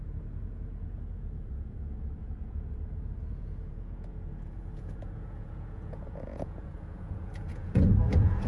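Steady low rumble in the cabin of a BMW M2. About seven and a half seconds in comes a sudden loud thump followed by a quick cluster of sharp clicks lasting about a second.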